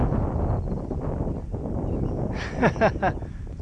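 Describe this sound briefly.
Wind buffeting the microphone hard, a loud, uneven rumble that rises and falls in gusts.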